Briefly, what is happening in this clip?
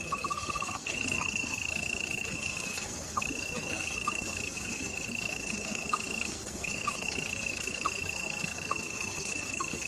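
Outdoor insect chorus.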